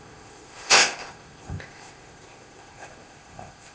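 A short, loud scrape about a second in, then a soft knock and a few faint ticks: tools and wood being handled.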